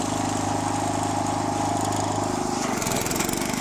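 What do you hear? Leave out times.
Wheel Horse 856 garden tractor's 8 hp Kohler single-cylinder engine running steadily under load as the front blade pushes snow.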